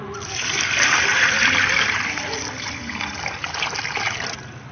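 Water poured from a metal vessel into a large aluminium cooking pot of rice and masala, splashing steadily: the cooking water going in for a pulao. The pour starts just after the opening, is loudest in its first half and tails off near the end.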